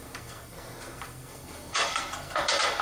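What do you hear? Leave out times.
Steel rod end of a rear suspension stiffener bar clicking and knocking against the steel chassis mounting tabs as the bar is twisted to line up the bolt holes.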